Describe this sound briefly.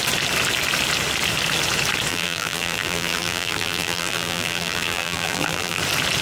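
Chicken pieces sizzling in a pan over an open fire: a rain-like hiss full of small crackles.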